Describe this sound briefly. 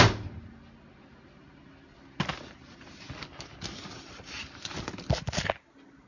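A sharp knock.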